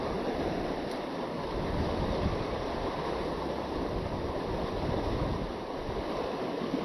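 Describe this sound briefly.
Fast river water rushing and splashing over rocks in a riffle, a steady noise, with gusts of wind buffeting the microphone.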